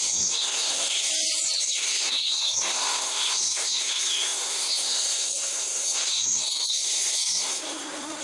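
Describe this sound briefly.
Surface grinder skimming the face of a worn hydraulic gear pump housing.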